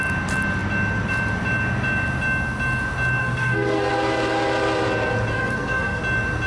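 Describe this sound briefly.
Diesel freight locomotive's air horn sounding the grade-crossing signal: two long blasts, one short.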